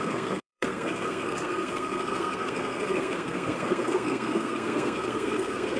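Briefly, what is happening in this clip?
Powered grinding mill with a metal funnel hopper running steadily as ginger is fed in and milled into powder, a constant motor whine over a dense grinding rumble.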